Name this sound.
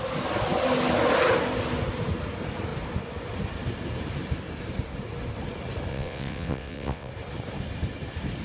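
train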